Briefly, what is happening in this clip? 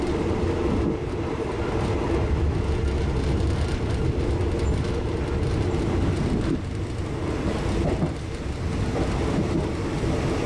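Thai ordinary passenger train running along the line, heard from inside a third-class coach: a steady rumble of wheels on rail with occasional knocks over the rail joints.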